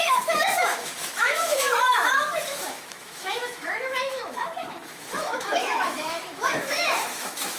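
Lively overlapping chatter of children and adults, with excited exclamations that come and go throughout.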